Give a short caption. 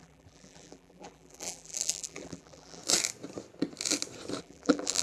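Large cardboard toy box being pried and torn open by hand: irregular crinkling, tearing and tapping of the cardboard.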